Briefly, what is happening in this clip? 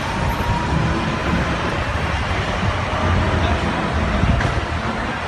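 Sydney Trains M-set (Millennium) electric train pulling out of the station and moving away: a steady low rumble of wheels on rail, with a faint, slowly rising whine.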